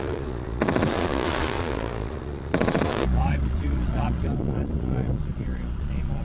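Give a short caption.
Diesel engines of military vehicles, an eight-wheeled Stryker and a Humvee, running as they drive past.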